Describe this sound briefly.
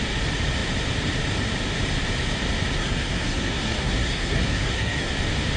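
Steady rush of a swollen, fast-flowing mountain river in torrent.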